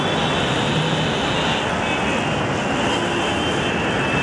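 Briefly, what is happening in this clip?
Dense city junction traffic: a steady din of auto-rickshaws, buses, trucks and cars running, with short horn honks again and again throughout.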